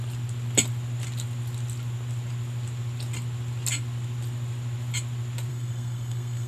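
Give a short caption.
Eating sounds: scattered clicks of a utensil on a plate and soft chewing, over a steady low hum.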